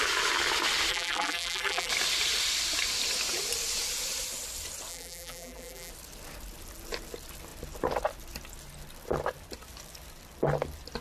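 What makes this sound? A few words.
pouring liquid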